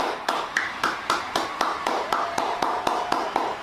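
A single person clapping hands at a steady pace, about four claps a second, stopping just before the end.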